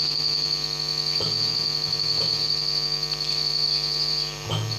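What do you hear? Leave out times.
Steady electrical hum with a continuous high-pitched whine, and a few faint knocks as the microscope is handled and set down.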